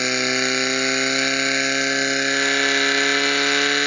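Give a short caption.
Portable firesport pump engine running hard while it drives water through the attack hoses.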